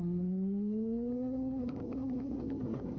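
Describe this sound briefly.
Honda Civic Si's four-cylinder engine, heard from the car itself.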